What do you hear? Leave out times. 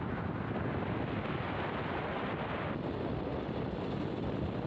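Wind rushing and buffeting over the microphone of a motorcycle riding at speed on an open road.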